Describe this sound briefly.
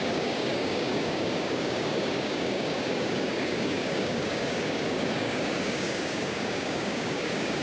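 Waterfall pouring into its pool, a loud, steady rush of falling water; the fall is running high with a lot of water.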